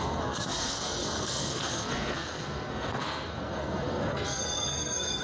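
Ghost train ride car rumbling and clattering along its track, with repeated sharp knocks as it goes. A few high steady tones sound for about a second near the end.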